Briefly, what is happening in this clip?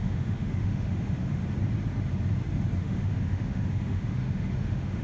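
John Deere S770 combine running steadily while harvesting corn, heard from inside the cab as an even, low rumble.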